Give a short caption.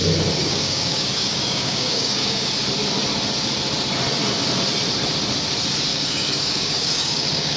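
Shrink-wrapping machine running: a steady hiss and whir.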